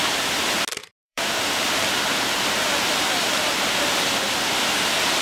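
Waterfall rushing, a steady loud hiss of falling water; the sound cuts out completely for about half a second just over half a second in.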